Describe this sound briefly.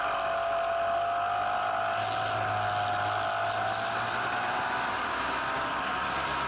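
Onboard sound of a model T-28 airplane's motor and propeller whining steadily, its pitch drifting slowly up and down with throttle, over wind rushing across the plane.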